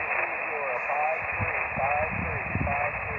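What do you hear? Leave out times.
Elecraft KX2 transceiver's speaker receiving a weak single-sideband voice signal on the 20-metre band: a steady, band-limited hiss with a faint, hard-to-follow voice under it. The hiss starts as soon as the transmit button is released. It is a weak contact, readable only at about a 3-3 signal report.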